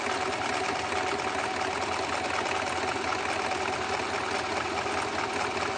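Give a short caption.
Singer 1507 electric sewing machine running at a steady speed, its motor humming and needle mechanism clattering as it sews a dense satin stitch through a thick fold of eight layers of fabric.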